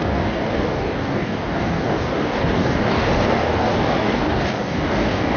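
Steady rush of ocean surf in a coastal sea cave, mixed with wind.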